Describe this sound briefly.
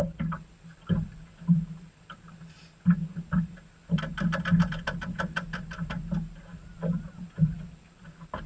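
Irregular knocks, thumps and rustles of fishing gear and bags being handled on the deck of a small fishing boat, with water lapping at the hull.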